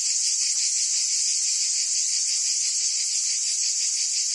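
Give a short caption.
Cicadas buzzing in a steady, high-pitched chorus.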